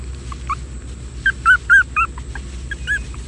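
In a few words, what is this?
puppy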